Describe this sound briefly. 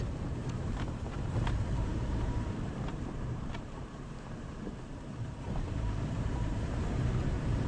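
A 2020 Toyota 4Runner TRD Off Road driving along a dirt trail: a steady low rumble of its 4.0-litre V6 and tyres on dirt, with wind buffeting the microphone.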